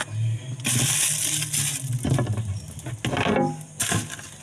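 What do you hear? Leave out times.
Plastic containers and food being handled and taken out of a refrigerator: irregular clattering and knocking.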